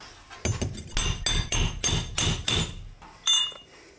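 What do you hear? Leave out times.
Heavy metal hammer striking a steel brick chisel in three quick bouts of ringing, metal-on-metal blows, chipping out the mortar around a face brick to loosen it.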